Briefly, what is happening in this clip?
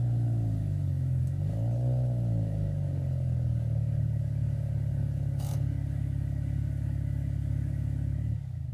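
Subaru WRX STI's turbocharged flat-four running loud through an Invidia aftermarket exhaust with its silencer inserts still fitted, idling between blips of the throttle.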